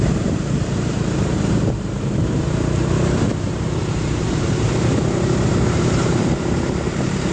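Wind buffeting the microphone while riding along a road on a motorcycle, with the motorcycle's engine running underneath. A faint steady engine tone comes through in the second half.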